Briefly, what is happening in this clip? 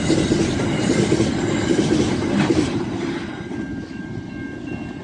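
Freight train of container wagons passing.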